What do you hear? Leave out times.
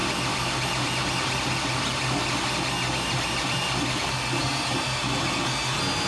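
Creality Ender 3 Pro 3D printer mid-print: a steady whir from its cooling fans with its stepper motors whining in short, shifting tones as the print head moves.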